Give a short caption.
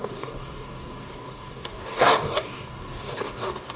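Heavy paper rustling and scraping in a few short bursts as it is folded and pressed down around a chipboard panel by hand.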